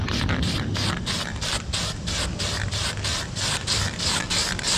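Aerosol spray-paint can hissing in a quick run of short sprays, several a second.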